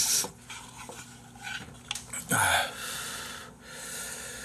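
A person eating spicy instant ramen close to the microphone: two loud breathy bursts, one near the start and one just under two and a half seconds in, then softer hissy slurping as the noodles are drawn in.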